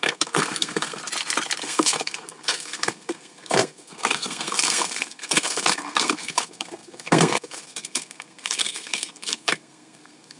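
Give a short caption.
Plastic packaging being handled: bubble wrap and inflated air-column wrap crinkling, rustling and crackling as it is pulled off metal pet-food cans, with a few sharper knocks in between.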